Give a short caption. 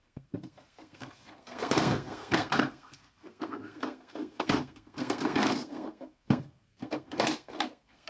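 Hands handling and turning over a plastic coffee pod drawer unit: many separate clicks and knocks.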